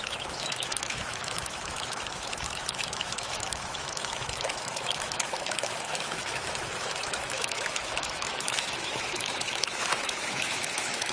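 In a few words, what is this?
stream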